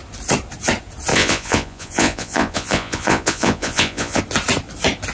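A deck of tarot cards being shuffled by hand: an irregular run of short card clicks and slaps, several a second.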